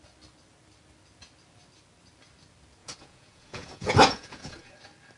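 A single short, low animal huff about three and a half seconds in, with a couple of faint clicks before it.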